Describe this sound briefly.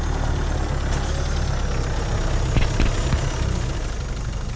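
Mitsubishi L200 pickup's engine running steadily at low revs as the truck crawls through deep mud ruts.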